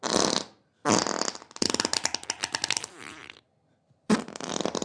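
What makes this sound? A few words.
fart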